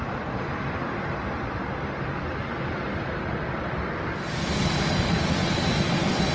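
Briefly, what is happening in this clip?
Boeing 737-800 jet engines running as the Ryanair airliner taxis, a steady whine over a rushing hiss.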